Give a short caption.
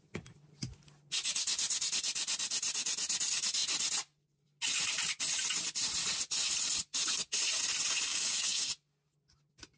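Small metal gun parts of a stripped Beretta clicking and knocking as the trigger group is handled.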